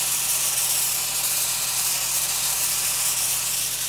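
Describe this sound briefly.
Pressure-washer wand hissing steadily as its water jet sprays onto a bronze statue, with a faint steady low hum underneath.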